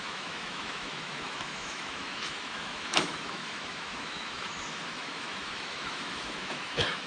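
Steady outdoor background hiss, with one sharp crack of dry wood about three seconds in and a couple of smaller wooden knocks near the end, as sticks are stepped on and handled.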